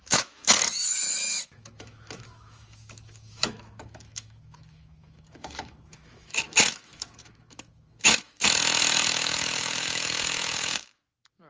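Ryobi cordless power tool running on 10 mm bolts in a car's engine bay, removing a bracket: a short run about half a second in and a longer run of about two seconds near the end, with sharp metal clicks in between.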